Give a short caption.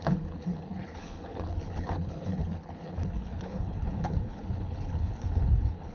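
Mountain bike being ridden fast over a sandy forest trail, heard from a bike-mounted camera: heavy wind rumble on the microphone with irregular knocks and rattles from bumps.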